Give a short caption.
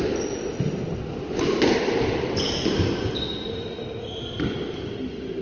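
Squash rally.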